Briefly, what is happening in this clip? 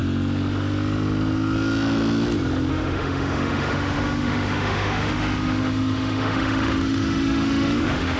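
Benelli Imperiale 400's 374cc air-cooled single-cylinder engine pulling hard through the gears on a full-throttle acceleration run. Its note climbs in each gear and drops at each upshift.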